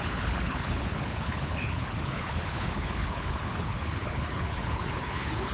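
Steady street traffic noise, a low rumble with hiss and no distinct events, cutting off suddenly at the very end.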